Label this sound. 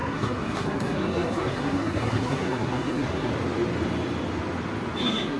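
ATM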